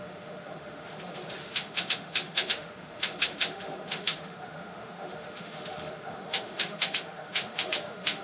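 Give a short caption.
Typewriter organ.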